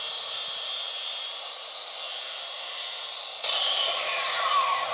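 Makita sliding compound miter saw running at full speed with a steady whine. About three and a half seconds in, the blade is lowered into a primed skirting board and the sound turns louder and rougher as it cuts through.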